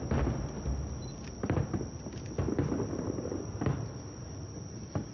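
Aerial fireworks shells bursting over the bay: a string of about seven booms, each followed by a rumbling echo, with the loudest near the start, about one and a half seconds in and about three and a half seconds in.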